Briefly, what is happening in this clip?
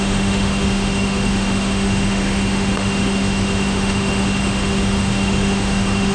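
Steady hiss with a constant low electrical hum and a faint high whine, unchanging throughout.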